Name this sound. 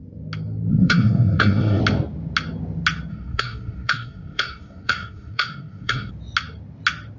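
ticking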